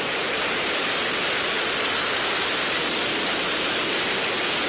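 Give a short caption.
Freefall wind rushing across a skydiver's helmet-camera microphone.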